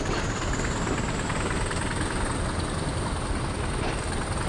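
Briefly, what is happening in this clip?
Heritage diesel locomotives working hard, with a steady heavy engine rumble.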